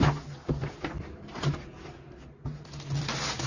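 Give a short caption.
Paper rustling and crinkling as a shoebox is unpacked from a paper shopping bag and its tissue paper is pulled back, with a few sharper knocks of the cardboard box.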